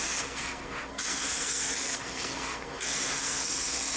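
Aerosol can of Tescon acrylic primer spraying onto a concrete floor slab, hissing in three bursts of about a second each with short pauses between.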